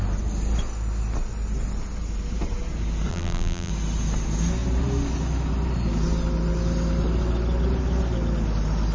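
Engine of a rough-terrain forklift running steadily close by as it carries a bundle of lumber over the truck's flatbed. A deep rumble sits under it, and the engine note shifts a little about halfway through as the load is worked into place.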